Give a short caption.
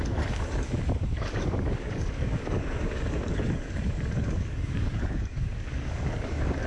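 Wind buffeting the camera microphone over the rumble of mountain bike tyres rolling fast over a dirt and gravel trail, with the bike rattling over bumps.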